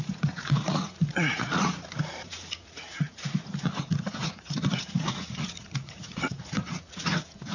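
A Siberian husky chewing a mouthful of raw, stringy pumpkin guts, with quick, irregular wet chomps of its jaws.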